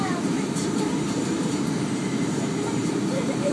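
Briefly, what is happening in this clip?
Steady running rumble of a Class 450 Desiro electric multiple unit heard from inside the carriage.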